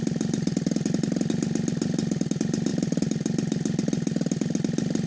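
Evolution 45 cc single-cylinder two-stroke petrol engine on a CH CDI ignition, with its 22 x 8 propeller spinning, running steadily at a low idle with an even firing rhythm. It is being broken in on a rich 22:1 fuel mix.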